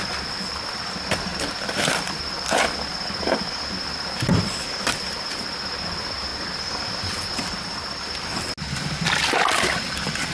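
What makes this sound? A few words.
shovel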